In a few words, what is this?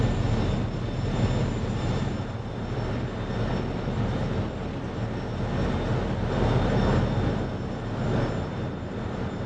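tugboat engine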